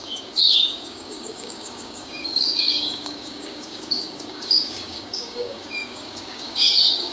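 Hand-reared songbird chicks giving short, high begging chirps at feeding time, a few scattered calls seconds apart, over a faint high ticking.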